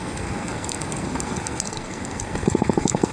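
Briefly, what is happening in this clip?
Underwater reef ambience recorded from within the water: a steady hiss full of irregular sharp crackling clicks, the sound of snapping shrimp.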